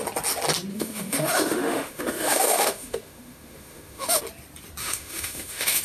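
Wrapping paper rustling and crinkling as a small gift box is unwrapped by hand, with a louder rip about halfway through and a few soft clicks of the box being handled.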